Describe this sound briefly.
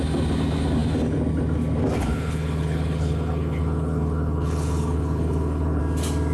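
Tokyu 3000 series electric train running, heard from on board: a steady hum of motors and running gear with several level whining tones, broken by a few short hisses.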